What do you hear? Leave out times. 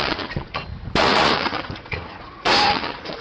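A shot-timer start beep.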